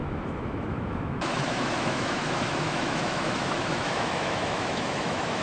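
Steady rushing of a rocky mountain stream, a full, hissy water noise that comes in about a second in. Before it is a duller, lower steady rush.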